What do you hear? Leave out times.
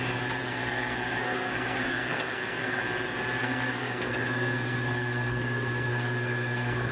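Jerr-Dan flatbed tow truck's hydraulic winch running as it pays out cable and the car rolls back down the bed. The truck's engine and hydraulics make a steady drone with a thin, steady high whine over it.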